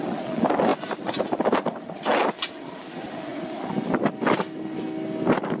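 Fishing boat deck machinery running with a steady hum while a net is hauled in over the stern, with irregular knocks and clatter from the gear and wind on the microphone.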